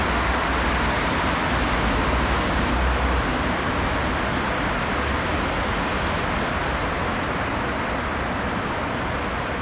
An einer Strassenunterführung für den Stadtverkehr, der hier domartig geöffnet ist. Der Klang der vorbeiziehenden Fahrzeuge.
At a city traffic underpass that has here a domlike opening. The sound of the passing vehicles.
Projekt - Stadtklang//: Hörorte - topographic field recordings and social ambiences
Essen, Germany, 29 April 2014